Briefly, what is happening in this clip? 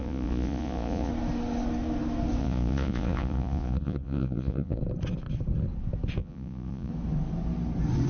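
Rough handling rumble.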